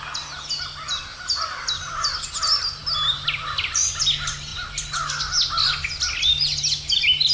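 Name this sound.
songbird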